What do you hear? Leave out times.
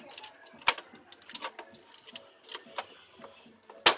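Irregular plastic clicks and taps as the opened chassis and cable clips of a Brother DCP-T310 inkjet printer are handled.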